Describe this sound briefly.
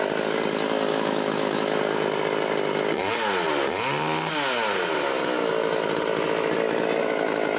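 Sachs Dolmar 105 two-stroke chainsaw engine running steadily.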